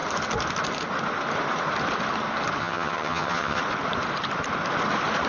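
Water with citric acid powder being stirred with a wooden stick in a plastic tub to dissolve it: faint swishing with light clicks of the stick against the plastic, over a steady hiss.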